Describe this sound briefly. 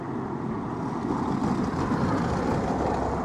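Road traffic over a level crossing as its barriers lift.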